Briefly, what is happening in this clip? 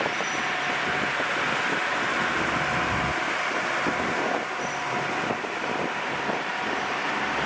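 KiHa 40 diesel railcar train pulling away from a station, its diesel engines working under power as it gathers speed.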